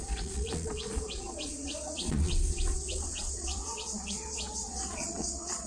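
Regular chirping, several short falling chirps a second, with a faint wavering tone underneath. A single loud thump comes about two seconds in.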